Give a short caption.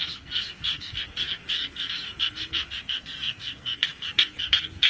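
A frog calling.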